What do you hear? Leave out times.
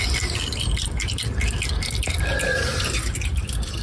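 Used engine oil dripping and dribbling from the Triumph Stag's oil filter housing into a drain pan: a rapid, irregular run of small ticks over a faint noise.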